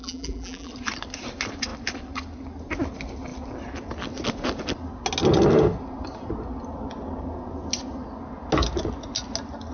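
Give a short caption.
Tableware clicking and knocking.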